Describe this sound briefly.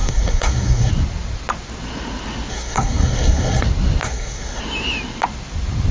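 Close-up mouth sounds into a clip-on microphone: tongue and lips licking a swirl lollipop.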